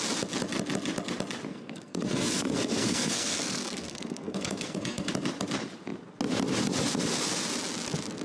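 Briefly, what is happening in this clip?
Hallmark Fireworks Organised Chaos 174-shot compound firework cake firing: dense, rapid volleys of shots and bursts.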